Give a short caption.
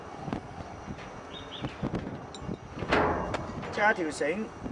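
A man's voice speaking in short snatches.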